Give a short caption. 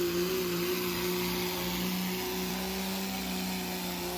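Cummins turbodiesel of a Dodge Ram pulling truck running at full throttle while dragging a pulling sled.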